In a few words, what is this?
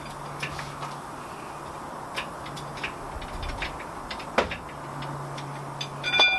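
air compressor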